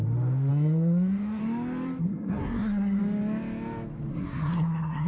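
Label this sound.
drifting car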